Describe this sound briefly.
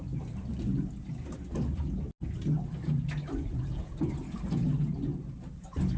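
Low, gusting rumble of wind and water on an open boat at sea.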